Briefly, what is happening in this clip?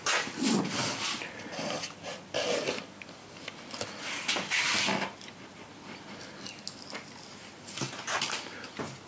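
Wooden lolly sticks being worked into the seam of a DIY Corian mould to pry its two halves apart: irregular scrapes, creaks and small knocks of wood against the hard mould, with hands shifting on the bench.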